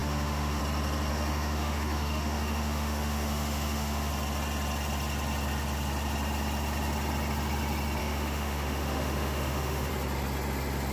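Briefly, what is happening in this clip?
A heavy vehicle engine idling steadily.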